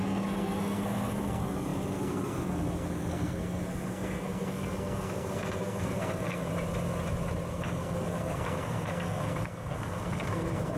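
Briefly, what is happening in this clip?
Tractor engine working under load, pulling a heavy disc cultivator through stubble, with the rattle and scrape of the discs and tines in the soil.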